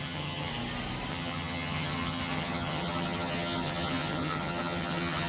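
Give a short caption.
Twin-engine high-pressure drain-cleaning jetter running under load.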